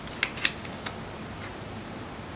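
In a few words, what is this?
sticker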